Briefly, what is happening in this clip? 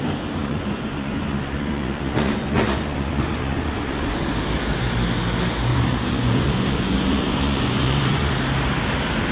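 Steady mechanical rumble and hiss of construction machinery running.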